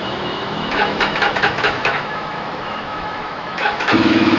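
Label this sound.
motorcycle engine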